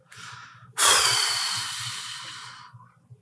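A person's long sigh close to a microphone: a faint short breath in, then, about half a second in, a loud exhale that fades away over about two seconds.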